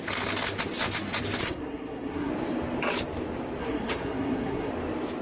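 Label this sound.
welding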